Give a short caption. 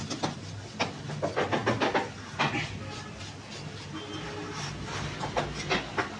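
Wooden spatula pressing and smoothing a soft Mysore Pak mixture on a steel plate.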